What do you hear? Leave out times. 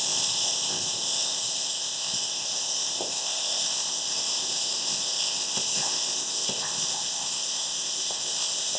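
Butter sizzling in a hot frying pan, a steady hiss, with a few faint clicks of the utensil stirring against the pan.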